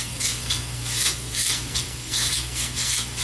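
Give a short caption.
Marker writing on a paper chart: faint, irregular scratchy strokes as a line of words is handwritten, over a steady low hum.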